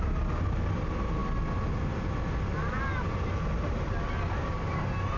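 A car ferry's engine running steadily under way, a loud low rumble with a thin steady whine above it, and passengers' voices in the background.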